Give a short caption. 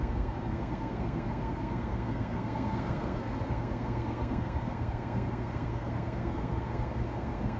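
Steady road and engine noise heard from inside a moving car's cabin at highway speed.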